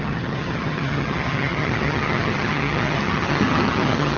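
Road traffic noise: a steady wash of passing vehicles that swells in the middle, with a brief knock about three and a half seconds in.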